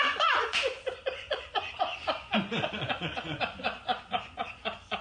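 A woman laughing hard in quick, even pulses of falling pitch, about four a second, loudest at the start. A lower voice laughs along from about halfway in.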